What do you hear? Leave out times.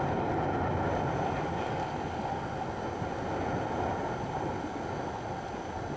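Wind on the microphone and water rushing and splashing past a moving boat.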